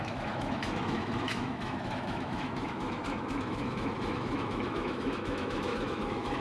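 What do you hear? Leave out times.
Stationary natural gas engine running steadily, with a fast, even mechanical beat.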